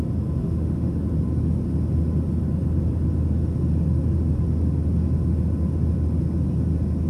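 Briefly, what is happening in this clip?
Steady cabin noise of a Boeing 737-900ER in flight, heard inside the cabin from a window seat over the wing: a deep, even rumble of its CFM56-7B engines and the airflow, with a faint high steady tone above it.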